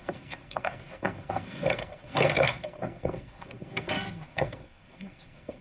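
Irregular clicks, taps and scrapes of hand tools being worked and handled on a clay relief and a wooden workbench. The loudest scrape comes about two and a half seconds in.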